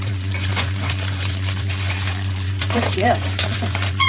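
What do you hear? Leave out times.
Christmas wrapping paper rustling and tearing as dogs nose and pull at a wrapped present, in many small scattered crackles.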